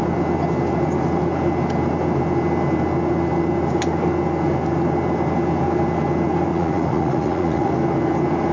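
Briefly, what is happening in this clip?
Steady cabin drone of a Boeing 737-800 in flight, heard from a window seat over the wing: the hum of its CFM56-7B turbofan engines and the rush of airflow, with a thin steady whine.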